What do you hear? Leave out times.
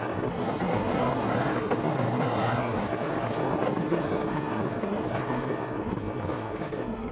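Wind rushing over the on-board microphone of an EasyStar FPV model plane.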